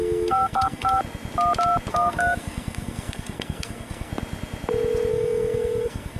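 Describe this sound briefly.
Landline telephone.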